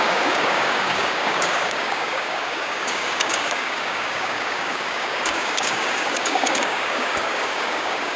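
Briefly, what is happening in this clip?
Sea washing over a rocky, stony shore: a steady rush of water that swells and eases.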